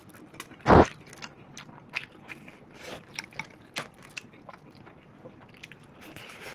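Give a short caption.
Close-miked eating of chicken biryani: chewing, rice being scooped, and a spoon scraping the plate, in a steady stream of small clicks and scrapes.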